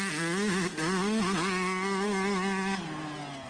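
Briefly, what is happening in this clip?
Motocross dirt bike engines revving as the riders race, the engine pitch repeatedly rising and falling with the throttle.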